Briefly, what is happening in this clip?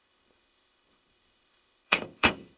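Bamboo being struck with a hand tool, in bursts of three to six quick, sharp blows with pauses between. A steady high-pitched drone of insects runs underneath.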